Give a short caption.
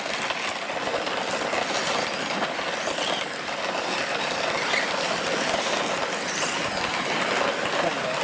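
Radio-controlled monster trucks driving and tumbling on a muddy dirt track, their motors whining in short bursts, under a steady murmur of indistinct voices.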